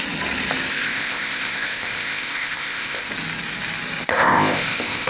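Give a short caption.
Chopped onion, garlic and green pepper sizzling in a hot metal frying pan, stirred with a metal spoon that scrapes and knocks against the pan.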